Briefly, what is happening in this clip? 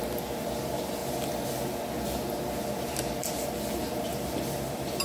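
A few light clinks and taps of plastic chopsticks and tableware against a bowl, heard over a steady low hum.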